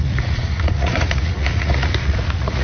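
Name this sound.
plastic bag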